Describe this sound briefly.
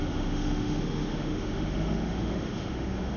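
BEML electric multiple unit local train starting to pull away from a platform, with a steady electric hum and a few sharp clicks.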